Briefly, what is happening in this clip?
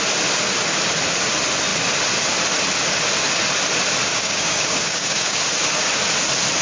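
Heavy summer thunderstorm rain pouring down steadily.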